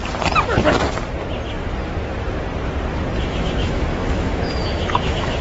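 Eurasian wolves giving a few soft, faint whines in the first second, then a quiet background with a few brief high chirps.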